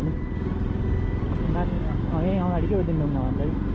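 Bajaj Pulsar NS200 motorcycle ridden slowly, its engine running steadily under a low rumble of wind on the helmet microphone. A voice sounds for a couple of seconds in the middle.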